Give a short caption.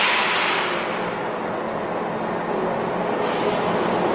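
Compressed air hissing out of a stationary Kintetsu 16200 series 'Blue Symphony' train, heard from inside the car.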